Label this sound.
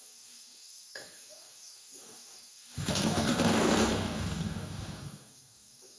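ATV engine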